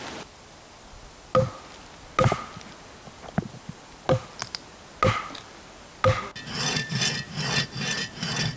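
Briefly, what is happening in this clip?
Hand-tool work on wood: a few sharp knocks.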